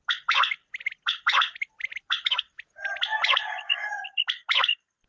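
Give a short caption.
Common quail calling.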